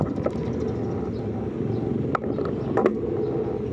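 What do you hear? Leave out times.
Steady rumble of a knobby tyre rolling over a concrete road, with short knocks and rattles as it goes over cracks and bumps.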